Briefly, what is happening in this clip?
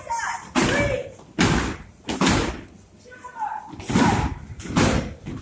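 Gloved punches landing on free-standing heavy punching bags.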